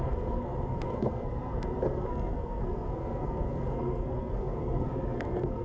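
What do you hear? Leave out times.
Steady low wind rumble buffeting a bicycle-mounted action camera's microphone as the bike rolls along at speed.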